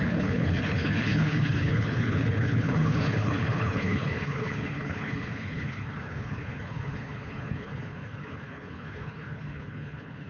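Double-stack intermodal container train's last cars rolling along the rails, the rumble fading steadily as the tail end moves away.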